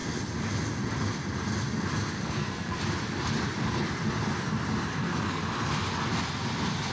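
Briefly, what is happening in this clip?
Freight cars of a manifest train rolling past at close range: a steady loud rumble of steel wheels on rail.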